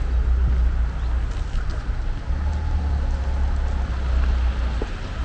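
Wind buffeting the camera's microphone, a steady low rumble.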